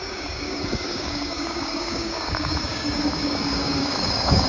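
Low-floor Basel tram approaching a stop. Its electric drive gives a steady high whine that grows louder as it nears, with a lower tone that slowly falls as it slows. A low thump comes about four and a half seconds in.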